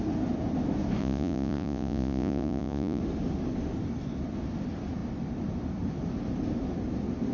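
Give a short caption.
Steady ride noise of a CTA Blue Line rapid-transit train running at speed, heard inside the car: a continuous low rumble from the wheels on the rails and the running gear, swelling and easing a little.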